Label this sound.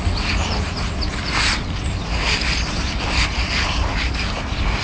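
footsteps in grass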